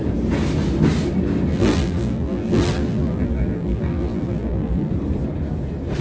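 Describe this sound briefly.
Passenger train heard from inside the carriage while running.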